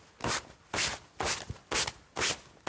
Beating Carpet Rug Cleaning Hard Pack
Beat, field-recording, Fabric, Carpet, tempo, Hard, Beating, Clothes, Desert, Pack, Cotton, Sample, Fast, Indoors, Washing, Dust, Hot, Drum, Drying, Rug, Cleaning, Kitchen, Dry, Garden